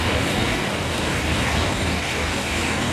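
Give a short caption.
Heavy rain pouring down in a steady, loud hiss on the wet pavement, with a low hum of vehicle engines and traffic underneath.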